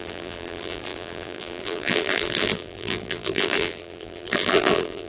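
Rough scraping strokes on the bare front wheel hub of a lifted Lincoln Town Car, in three short bouts of several strokes each, starting about one and a half seconds in.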